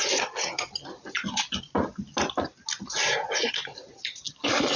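Close-up wet chewing and lip-smacking of someone eating chicken kebab and rice with his fingers: many short irregular smacks and clicks, with a louder, longer wet burst about four and a half seconds in.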